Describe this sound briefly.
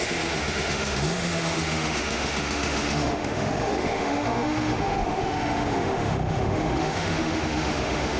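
A 1999 Yamaha Blaster ATV's single-cylinder two-stroke engine with an FMF exhaust, running and revving.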